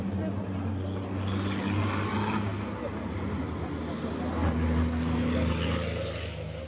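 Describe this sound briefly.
Racing trucks' heavy diesel engines running at speed as they pass close by on the circuit, a deep engine note that swells and eases as trucks go by one after another.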